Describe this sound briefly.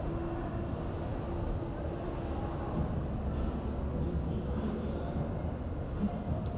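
Underground metro station ambience: a steady low rumble and hum, with people's voices in the background.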